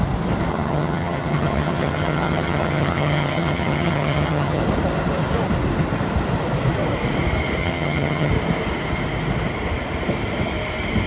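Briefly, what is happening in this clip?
Electric commuter train running slowly past on a tight curve: a steady low rumble of wheels on rail.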